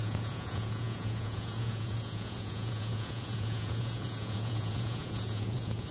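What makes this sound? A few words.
welding arc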